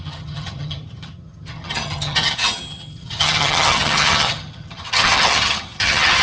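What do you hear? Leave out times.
Heavy 5/16 grade 70 steel binder chain rattling and clanking against the log truck's steel frame and stakes as it is pulled out and handled to bind down the log load.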